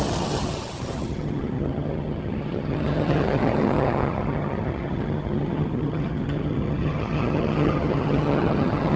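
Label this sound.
ocean waves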